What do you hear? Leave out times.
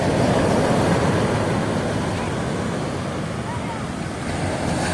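Sea surf breaking and washing up the beach, rising and falling in slow swells, with wind noise on the microphone.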